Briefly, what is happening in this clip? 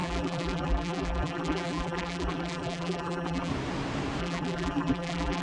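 Steady, loud rush of sea surf breaking and washing up a sandy beach, with a faint steady low hum underneath.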